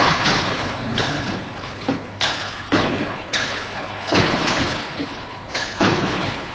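A series of thumps and bangs on a crash-damaged car's body and door as it is pushed and kicked back into shape by hand and foot. The loudest knocks come about a second and a half apart in the second half.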